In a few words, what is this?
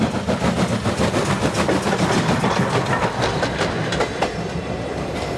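steam locomotive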